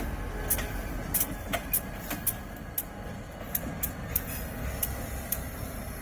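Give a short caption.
Union Pacific freight train rolling slowly: a steady low rumble with frequent sharp, irregular clicks of the wheels on the rails.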